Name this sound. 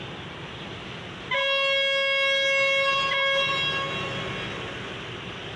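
train horn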